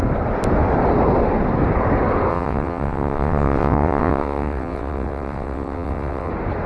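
Wind buffeting the microphone of a camera on a moving bicycle, mixed with rolling road noise. It swells louder from about one to four seconds in, then eases.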